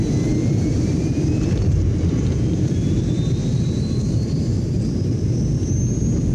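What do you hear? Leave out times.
Jet airliner engines heard from inside the cabin during the takeoff run.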